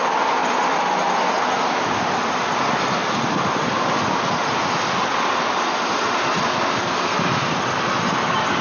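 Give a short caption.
Steady wash of distant city traffic noise.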